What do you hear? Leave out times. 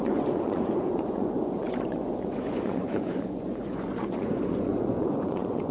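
Kayak paddles dipping and splashing in the water, with a steady wash of moving water under the strokes.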